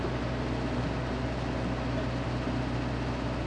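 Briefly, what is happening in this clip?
A steady low mechanical hum with indistinct voices in the background.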